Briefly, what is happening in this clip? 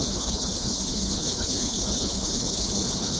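Steady high-pitched chirring of night insects.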